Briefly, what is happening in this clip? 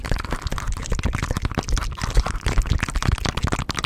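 Fast, close-miked ASMR hand movements and mouth sounds: dense, irregular crackling and crunchy clicks with no pauses.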